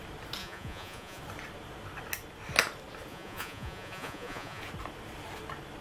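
A small cardboard product box being opened by hand: scattered light clicks and rustles of its flaps and insert as the bottle inside is taken out, with the sharpest snap about halfway through.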